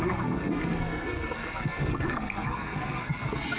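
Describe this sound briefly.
Scuba regulator breathing heard underwater.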